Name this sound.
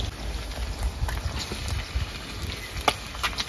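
frying meat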